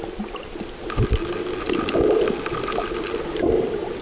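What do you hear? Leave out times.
Muffled underwater sound from a camera held below the surface: water sloshing and gurgling in repeated swells, with a few sharp knocks.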